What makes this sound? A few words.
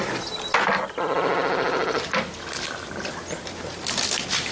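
cormorant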